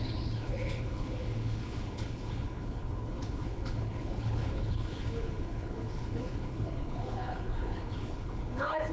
The group gets ready before our day ride